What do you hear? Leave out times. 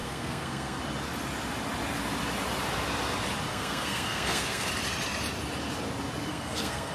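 Street traffic.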